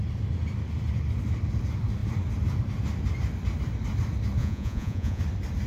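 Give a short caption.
Freight cars of a Canadian Pacific mixed freight train rolling past close by: a steady low rumble of steel wheels on rail, with faint clicking.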